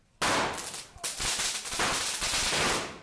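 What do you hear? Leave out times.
Firecrackers packed inside a burning effigy going off.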